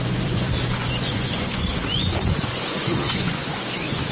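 Rural outdoor ambience: a steady low rumble with a few short high chirps and a thin, steady high whine, a brief louder low patch about two seconds in and a single click a little after.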